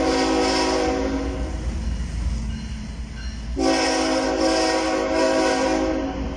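Diesel locomotive's multi-tone air horn sounding two long blasts as the train approaches, the second starting about three and a half seconds in, over a low rumble.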